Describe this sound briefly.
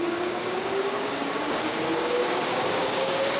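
Keihan electric express train pulling away from a station platform and gathering speed. A rising whine climbs steadily in pitch over the rumble of the wheels, getting louder as the cars pass.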